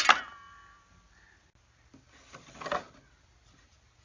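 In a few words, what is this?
handsaw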